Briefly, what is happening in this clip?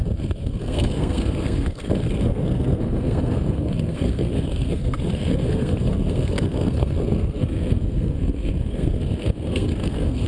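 Mountain bike descending a rocky gravel trail: wind rushing over the microphone, with tyres on loose stones and the bike rattling.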